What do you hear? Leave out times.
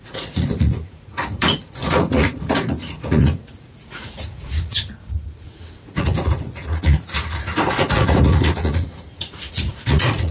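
Toothed pliers gripping and turning a threaded steel washbasin fixing bolt out of the wall: irregular small clicks and scrapes of metal on metal.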